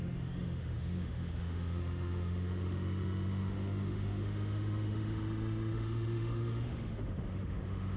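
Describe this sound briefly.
Romet K125's 125cc motorcycle engine running under way, heard from the rider's seat.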